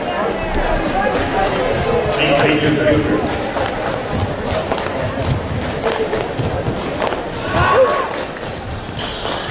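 Basketball bouncing on a hardwood gym floor as the free-throw shooter dribbles at the line, over the low chatter of a gym crowd.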